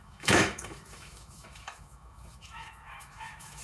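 A puppy barking once, a single short, loud bark about half a second in.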